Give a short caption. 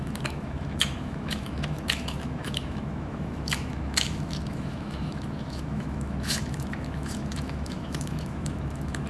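Close-up eating sounds: chewing and biting on soft-cooked chicken feet, with scattered sharp clicks and smacks, a few of them loud, over a steady low hum.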